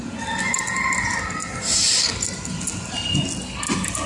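A faint, drawn-out animal call with a wavering pitch, lasting about a second and a half, followed about two seconds in by a brief rustle.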